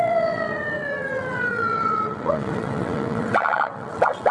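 Police car siren sounding, its wail sliding slowly down in pitch for over two seconds, then a brief upward blip and a held low tone. Near the end come a few short sharp bursts, over a steady low rumble of road traffic.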